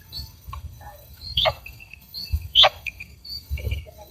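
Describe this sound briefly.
Common quail calling with short, sharp notes that fall steeply in pitch, about ten of them at irregular intervals, with fainter small chirps between and a low rumble underneath.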